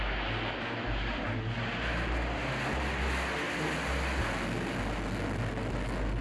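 Steady jet aircraft engine noise, a dense rushing sound over a deep rumble that shifts in level every second or two.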